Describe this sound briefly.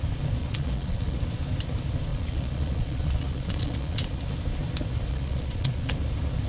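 Oil crackling and popping on the hot steel top of a gas griddle as it is wiped on for seasoning, in scattered sharp ticks over a steady low rumble.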